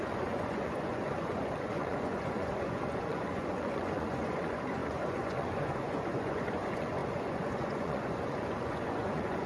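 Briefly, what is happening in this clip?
Shallow mountain stream running over rocks and pebbles: a steady rushing and babbling of water.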